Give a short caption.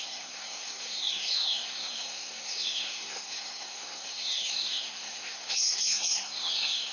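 Drongo calling.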